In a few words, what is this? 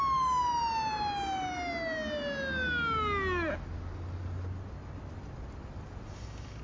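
police siren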